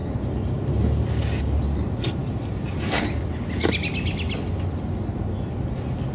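A spade digging and levering in garden soil to loosen salsify roots, with a few scraping crunches, and birds chirping in the background.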